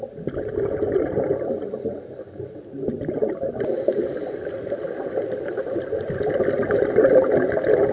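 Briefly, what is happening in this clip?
Scuba diver breathing through a regulator, heard underwater.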